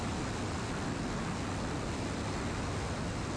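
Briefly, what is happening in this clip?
Piper PA-28-161's four-cylinder Lycoming engine and propeller running steadily during the climb-out, a loud even drone with no change in pitch.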